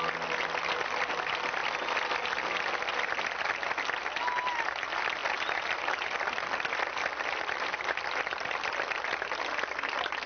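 Crowd in the stands applauding, a steady patter of many hands, after the marching band's closing chord dies away at the start.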